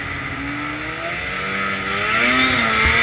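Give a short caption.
Snowmobile engine under way.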